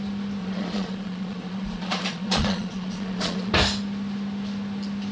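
Cutlery and kitchen fittings being handled: a few scattered knocks and clinks, the loudest a sharp knock just before three and a half seconds in, over a steady low hum.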